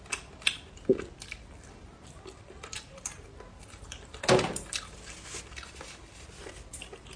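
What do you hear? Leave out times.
A spoon and chopsticks clicking and scraping against a ceramic bowl of fried rice in irregular sharp clicks, with close-up chewing between them.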